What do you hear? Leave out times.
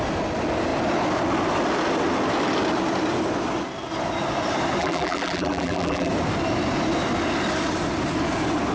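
Freight train cars rolling past with a steady, loud clatter and rumble of steel wheels on rail.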